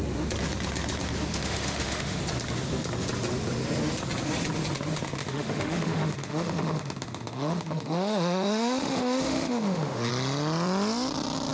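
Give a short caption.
Drift car's engine revving hard.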